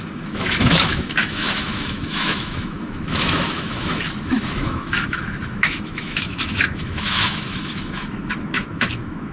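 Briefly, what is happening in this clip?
Dry twigs and brushwood rustling and crackling as they are handled and laid for a fire.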